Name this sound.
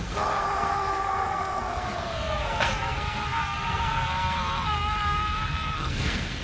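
voice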